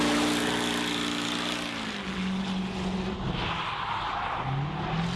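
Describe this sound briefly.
Drift car engine revving hard, its pitch rising and falling again and again as the throttle is worked, over the screech of tyres sliding.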